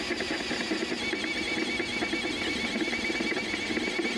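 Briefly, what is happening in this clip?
Power drill with a cobalt bit boring through a steel hinge piece, the bit squealing steadily as it cuts.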